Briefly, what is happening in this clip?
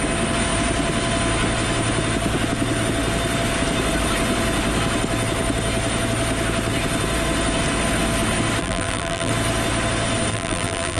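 Cabin noise of a Bell UH-1 Huey turbine helicopter in flight, heard from the cockpit. The rotor and turbine make a steady, loud low drone with several constant tones over it, unchanging throughout.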